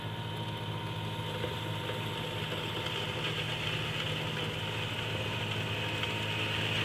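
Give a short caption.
Iseki compact tractor engine running steadily while driving its front-mounted snowblower through deep snow.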